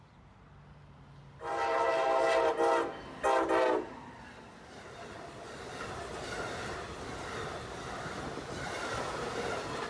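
Amtrak passenger train sounding its horn, a long chord blast about one and a half seconds in, then a short one. The train then passes close by, its Amfleet coaches rumbling and clacking over the rails, growing louder toward the end.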